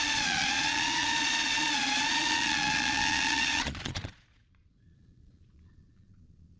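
Cinewhoop FPV drone's motors and propellers whining at a steady pitch that wavers slightly, recorded by its onboard GoPro. About four seconds in, it touches down among dry leaves with a brief clatter and the motors cut off suddenly, leaving faint outdoor ambience with faint high chirps.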